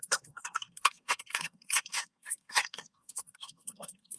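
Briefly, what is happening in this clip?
Dry plant stalks crunching, rustling and scraping as they are handled and pushed into a small cement stove's fuel opening, in a run of irregular crackles.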